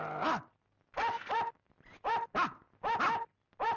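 A dog's long growl ends about half a second in, then the dog barks repeatedly in quick pairs, about one pair a second.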